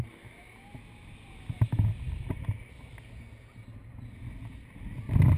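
Half-pipe thrill ride car running along its track: a steady low rumble with a few sharp clacks about one and a half seconds in, then a much louder rumble and rattle near the end as the car swings through the half-pipe.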